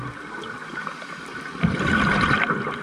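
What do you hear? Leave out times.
A scuba diver breathing through a regulator underwater. About six breath cycles, each a short sharp hiss of inhalation alternating with a longer low rumble of exhaled bubbles.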